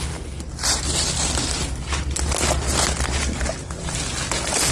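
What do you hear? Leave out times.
Footsteps crunching through dry fallen leaves and brush on a forest floor, with scattered sharp snaps of twigs and branches.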